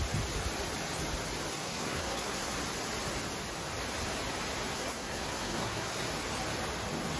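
Heavy tropical monsoon rain pouring down in a steady hiss.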